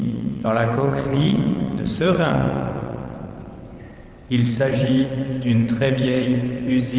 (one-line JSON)
{"title": "Seraing, Belgique - Abandoned tank", "date": "2017-03-18 17:40:00", "description": "In the abandoned coke plant, I'm explaining the factory process in a ammonia tank.", "latitude": "50.61", "longitude": "5.53", "altitude": "67", "timezone": "Europe/Brussels"}